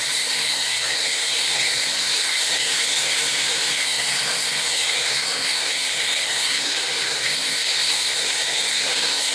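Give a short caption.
Lishitoys L6052 toy quadcopter's small motors and propellers whining steadily as it hovers and drifts low, the pitch wavering slightly.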